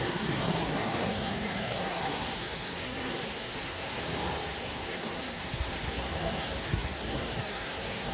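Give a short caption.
Water spraying from a pressure-washer wand onto a pickup truck's paint in a final rinse with deionized water. A steady motor hum runs under the hiss, which surges unevenly as the spray moves over the panels.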